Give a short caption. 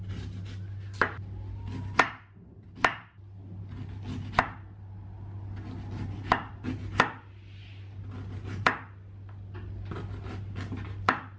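Kitchen knife chopping on a cutting board: about a dozen separate strokes at uneven intervals, over a steady low hum.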